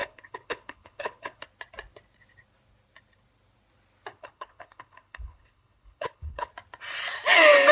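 Two young women laughing: runs of short, quick giggles in two bouts, then a louder stretch of laughter about seven seconds in.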